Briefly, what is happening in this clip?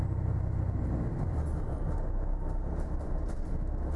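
Onboard a city bus in motion: a loud, steady drivetrain hum whose pitch shifts in steps as the bus speeds up and slows, with a faint high whine rising in pitch a few times.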